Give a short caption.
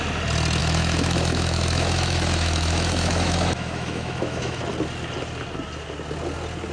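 John Deere four-wheel-drive tractor's diesel engine running steadily under load, close by, while it pulls a loaded trailer.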